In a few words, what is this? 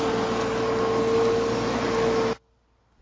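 trading cards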